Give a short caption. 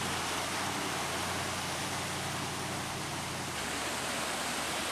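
2014 Range Rover Sport wading through a muddy ford: steady rushing and splashing of water pushed aside by the car.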